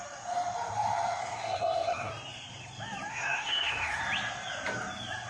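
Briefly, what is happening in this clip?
Roosters crowing several times over a chorus of small songbirds chirping and trilling in quick runs of notes, with a steady high hiss underneath.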